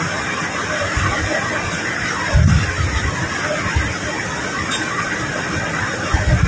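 Steady hiss of rain falling, with a soft low thump about two and a half seconds in and a couple more near the end.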